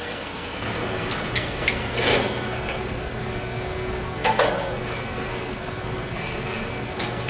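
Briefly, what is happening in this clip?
Steady machinery hum whose pitch shifts a few times.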